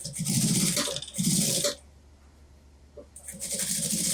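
Industrial lockstitch sewing machine stitching a sleeve into a jacket's armhole, running in short bursts with a fast, even needle rhythm: twice in the first two seconds and once more near the end.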